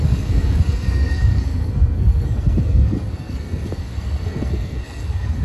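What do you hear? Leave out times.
Freight train tank cars and covered hoppers rolling past, with a steady low rumble of wheels on rail and a thin, high wheel squeal.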